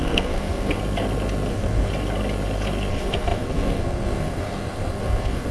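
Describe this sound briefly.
Steady hiss and heavy low hum with a thin steady tone above, and faint scattered clicks, the noise of a worn recording with no clear event in it.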